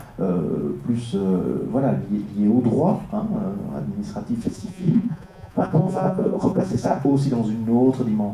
Namur, Belgique - Seminar
A seminar about agricultural erosion, flooding and sludge disasters. Orator is very specialized in this thematic.